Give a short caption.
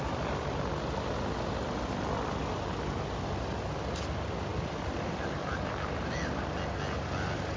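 Steady engine rumble of light propeller airplanes taxiing by.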